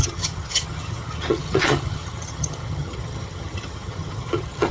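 A few small, sharp clicks and taps of hands handling small parts on a model aeroplane, irregularly spaced, the loudest a little under two seconds in.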